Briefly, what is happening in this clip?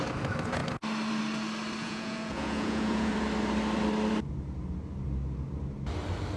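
Plastic spice containers and bottles set down and slid onto cabinet shelves.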